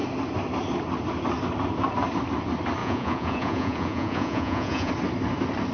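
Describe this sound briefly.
O-gauge model train running on three-rail track: a steady rumble of metal wheels rolling, with clicks as they cross the rail joints.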